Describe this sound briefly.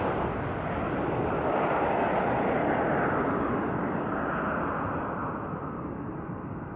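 Bombardier Challenger 300 business jet's twin Honeywell HTF7000 turbofans at takeoff power: a roar that builds as the jet rolls and climbs out.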